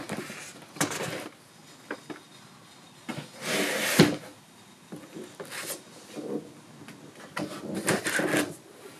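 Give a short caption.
Cardboard box and foam packaging being handled and opened: scattered knocks, scrapes and rubbing, with quiet gaps between.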